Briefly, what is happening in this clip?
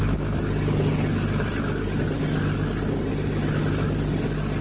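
Ferry engines droning steadily with a low hum, under a constant rushing noise.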